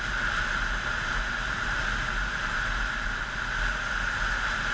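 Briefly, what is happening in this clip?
Wind rushing over a helmet-mounted GoPro at steady road speed, with the Honda CBR1000F's inline-four engine running underneath. The sound is loud and even throughout, with no gear changes or revs standing out.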